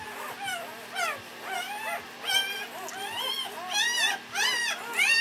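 A litter of four-day-old Newfoundland puppies whimpering and squealing: many short, high-pitched cries that rise and fall and overlap, louder and shriller in the last couple of seconds.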